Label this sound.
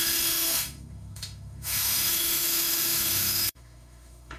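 drill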